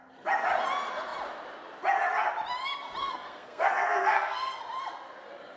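Voices imitating a dog barking in three bursts of about a second each, roughly a second and a half apart, after a sudden loud sound right at the start.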